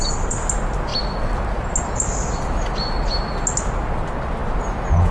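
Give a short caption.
Small birds chirping repeatedly in short high calls over a steady low outdoor background noise.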